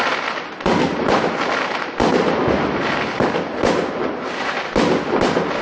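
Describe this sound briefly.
Fireworks going off: a string of sharp bangs and pops over a crackling hiss.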